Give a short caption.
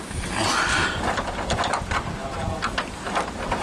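Hex-bit screwdriver turning a long Allen-head bolt into the mounting of a moulded ABS plastic grille: irregular small clicks and scrapes of the bit and bolt as it is wound in by hand.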